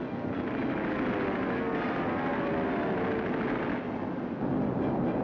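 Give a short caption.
Propeller aircraft engines droning on an old 1940s film soundtrack.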